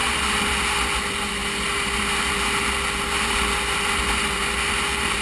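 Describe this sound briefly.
Motorcycle riding at a steady road speed, its engine tone held under loud wind rush on the camera microphone.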